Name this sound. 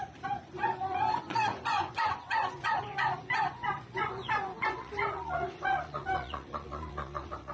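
chicken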